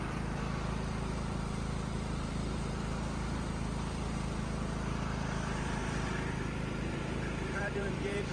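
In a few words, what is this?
lawn mower engine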